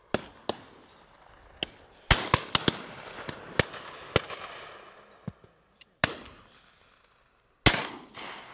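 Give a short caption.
12-gauge shotguns firing at driven birds.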